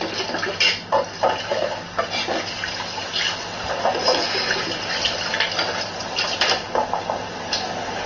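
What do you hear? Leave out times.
Washing up at a kitchen sink: tap water running with dishes and utensils clinking and knocking now and then, heard through a screen's speaker.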